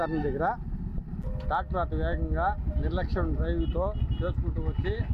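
A man talking, with a steady low rumble of road traffic under his voice that grows stronger in the second half.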